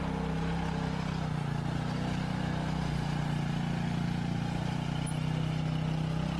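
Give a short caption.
Off-road go-kart buggy's engine running as it drives along a dirt trail, the revs dropping and picking up again several times.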